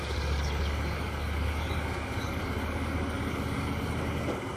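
Heavy truck's diesel engine running under load as it hauls an excavator on a lowboy trailer, a steady low rumble with tyre and road noise.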